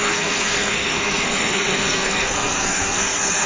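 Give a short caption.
Flex-shaft rotary engraving machine with a tungsten bit cutting a pattern into the steel of an axe blade made from an old circular saw, giving a steady high whine while the motor's pitch shifts now and then.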